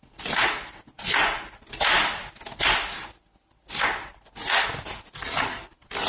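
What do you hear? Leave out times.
A kitchen knife chops through an onion on a wooden cutting board.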